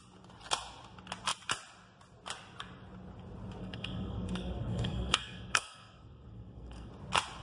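Sharp metallic clicks and snaps from a full-metal spring airsoft Colt 1911 pistol (Crosman Game Face GFM311) as its slide is racked and the mechanism worked, about a dozen separate clicks, the loudest about five seconds in.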